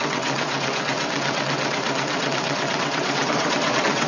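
Serger (overlock sewing machine) running at a steady speed with a fast, even stitching rhythm, sewing a straight stitch across a corner of sheer fabric.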